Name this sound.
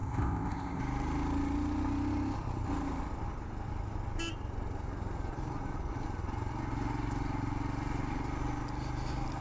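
motorcycle engine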